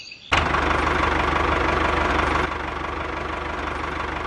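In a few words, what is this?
electric motor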